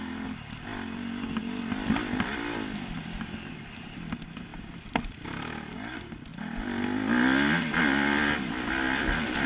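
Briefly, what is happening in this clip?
Motocross bike engine, heard from on board, revving hard and falling off again and again as the rider accelerates, brakes and shifts around the track.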